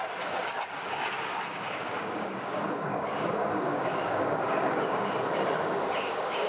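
A Sukhoi Su-22 fighter-bomber's jet engine heard as the aircraft passes overhead, a loud, even noise that grows louder about two and a half seconds in.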